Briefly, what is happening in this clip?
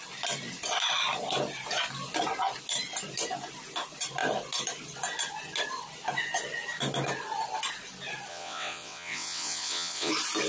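A metal spoon clinking and scraping against a cooking pot as food is stirred.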